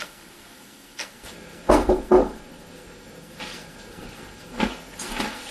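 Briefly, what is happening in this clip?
Knocking on a door.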